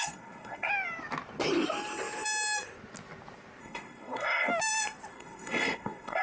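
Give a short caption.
A squeaky toy gives several long, steady squeaks, and a cat meows back between them in short calls that rise and fall in pitch.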